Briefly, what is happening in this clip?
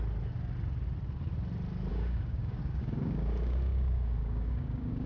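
Busy city street traffic: motorcycle and other vehicle engines running close by, with a loud low rumble that swells and eases.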